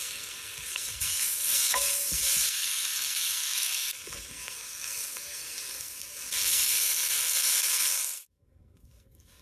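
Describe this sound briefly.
Food sizzling in hot oil in a cast-iron skillet.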